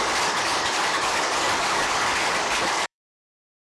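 Audience applauding steadily, cut off suddenly about three seconds in.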